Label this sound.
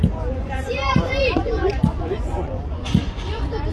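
thumps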